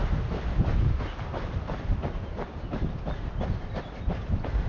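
A trail runner's footsteps striking the ground at a steady running pace, about three strides a second, over a heavy low rumble of wind on the microphone.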